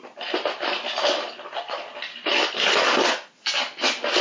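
Toy trains clattering and rattling as they are handled and sorted through, in irregular bursts, loudest about two and a half seconds in.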